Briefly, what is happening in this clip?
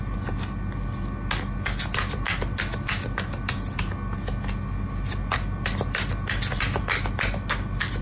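Tarot deck being shuffled by hand.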